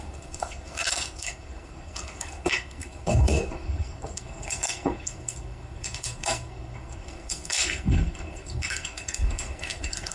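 Eggs being cracked by hand into a glass measuring cup: scattered light clicks and taps of eggshell, with two louder knocks about three and a half and seven and a half seconds in.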